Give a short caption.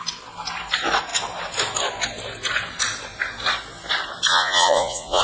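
Close-up chewing of chicken biryani eaten by hand, a run of many small sharp mouth clicks at an irregular pace.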